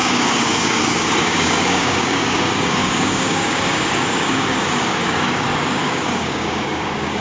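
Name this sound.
fire truck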